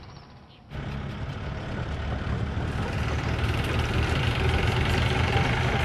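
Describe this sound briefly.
A vehicle engine running.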